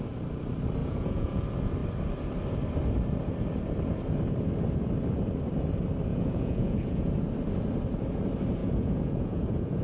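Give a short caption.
Wind buffeting the microphone of a moving motorcycle, with the motorcycle's engine running underneath.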